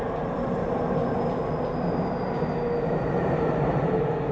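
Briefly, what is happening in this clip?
Tokyu 3000 series train's Toshiba IGBT VVVF inverter and traction motors whining in several tones that climb in pitch as the train accelerates, with a few sharp clicks from the wheels.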